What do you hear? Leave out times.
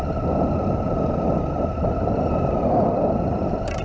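Triumph Tiger 800's three-cylinder engine running under way on a gravel track.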